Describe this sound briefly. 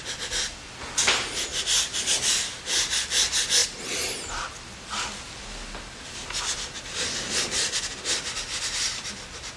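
Black Crayola crayon rubbing on drawing paper in quick repeated strokes as shading is laid down, faint.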